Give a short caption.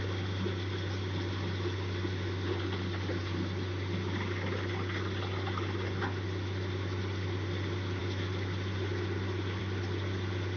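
Borewell drilling rig's engine running steadily while muddy groundwater gushes and splashes out of the borehole, the sign that the bore has struck water.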